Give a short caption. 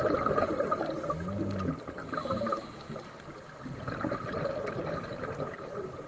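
Underwater sound of scuba breathing.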